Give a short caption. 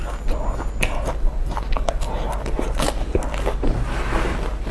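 Close-up eating sounds: biting into and chewing crusty fried buns filled with red bean paste, with many small crackles and crunches from the crust.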